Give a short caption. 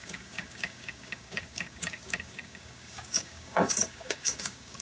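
Small metal engine parts clicking and tapping against each other and the wooden base as they are fitted together by hand.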